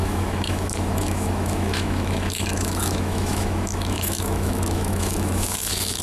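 Close-miked chewing of a crumb-coated cheese corn dog, with scattered sharp little crunches, then a bigger crunchy bite into the crust near the end. A steady low hum runs underneath.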